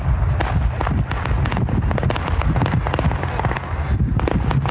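Aerial fireworks shells bursting in quick succession: a rapid, irregular string of sharp bangs and crackles over a continuous low rumble.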